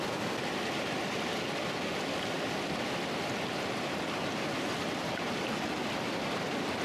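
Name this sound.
river rapids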